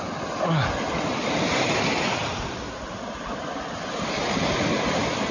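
Small Baltic Sea waves washing up and lapping on a sandy shore, swelling and easing, with wind on the microphone. A short call cuts in briefly about a second in.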